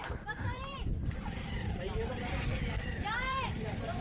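Children shouting from a distance: three short, high calls that rise and fall in pitch, the last about three seconds in, over a low steady rumble.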